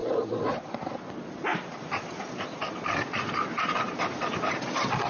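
A pack of wolves snarling and growling at one another over a fresh kill, with panting and short, irregular snaps and calls that grow busier in the second half.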